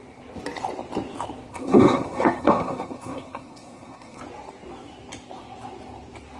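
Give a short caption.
Dishes knocking at the table.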